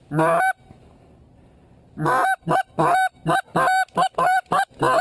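Goose honking: a single honk, then, after a pause of over a second, a rapid run of about nine honks.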